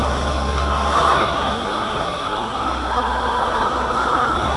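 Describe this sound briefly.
Steady road traffic noise, with vehicle engines running at the junction, over a low rumble that comes and goes.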